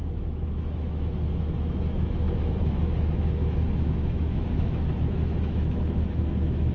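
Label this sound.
ship engine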